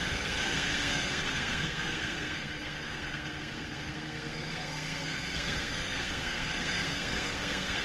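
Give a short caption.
Arctic Cat snowmobile running along a trail under steady throttle, over a constant hiss.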